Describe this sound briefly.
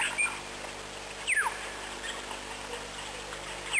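Bird calls.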